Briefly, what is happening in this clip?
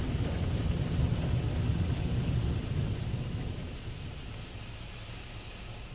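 Water jets of a Belanger Kondor KL2 touchless car wash spraying over the car, heard from inside the cabin as a loud, steady rush of water with a low rumble.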